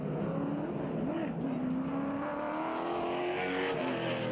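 Several late model stock cars' engines running on the track, their pitches wavering and rising as the cars go past, one climbing steadily through the middle.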